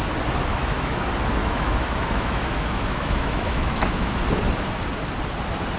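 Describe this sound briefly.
Steady rumble and hiss of inline skate wheels rolling over the concrete, mixed with wind on the microphone and city traffic.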